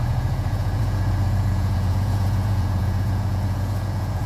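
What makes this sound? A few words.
engine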